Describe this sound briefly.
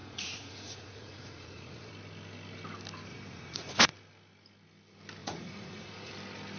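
Aquarium water bubbling over the steady low hum of the tank's pump.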